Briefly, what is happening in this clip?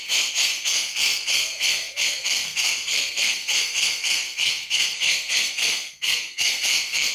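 Grey-cheeked bulbul (cucak jenggot) giving its 'besetan' chatter.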